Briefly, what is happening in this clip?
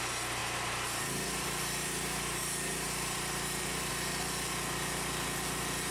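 Hand-held cutoff tool running and cutting into the rusted steel rocker panel of a Datsun 1600, throwing sparks. It runs continuously.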